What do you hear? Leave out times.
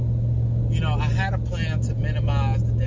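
Pickup truck engine and road noise droning steadily inside the cab under a man's talking.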